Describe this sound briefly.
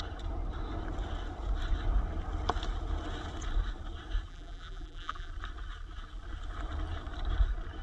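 Riding noise from an e-mountain bike on a trail descent: steady wind rumble on the microphone, with scattered clatter and knocks from the bike over rough ground.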